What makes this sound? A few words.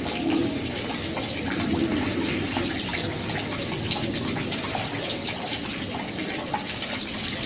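water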